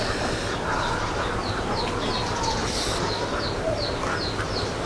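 Birds calling: a small bird repeats short, high, falling chirps about three times a second from about one and a half seconds in, with a single drawn-out lower call about two seconds in.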